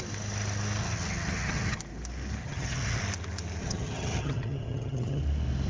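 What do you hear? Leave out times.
Nissan Pathfinder's engine running hard as its wheels spin in deep snow, with a hiss of churned snow.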